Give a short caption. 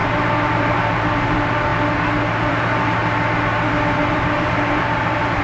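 Steady drone of a ship's engines and machinery: a constant low hum with a couple of steady higher tones over it.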